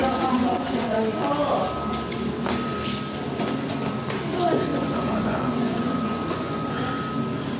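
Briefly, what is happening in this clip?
A steady, unbroken high-pitched insect-like buzz over a soft murmur of room noise, with a couple of light knocks.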